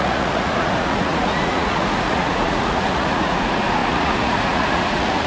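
Steady wash of noise from surf mixed with road traffic, with no single sound standing out.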